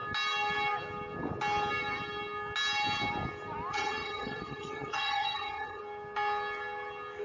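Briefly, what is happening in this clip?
Liverpool Metropolitan Cathedral's tower bells ringing, several bells of different pitch struck one after another in a steady, quick rhythm, each stroke ringing on into the next.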